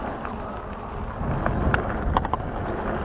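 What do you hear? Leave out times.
Lankeleisi X3000 1000 W e-bike rolling over a gravel pump track: a steady tyre rumble on the gravel, broken by many sharp clicks and rattles from the bike as it goes over the bumps.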